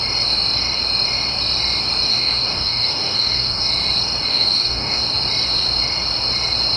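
Night chorus of crickets and other insects: a steady high-pitched trill, with a fainter chirp pulsing about twice a second beneath it.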